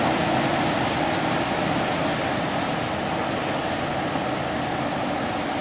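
Ferry under way: a steady engine drone with a constant hum, mixed with the rush of churning wake water, heard on board near the stern.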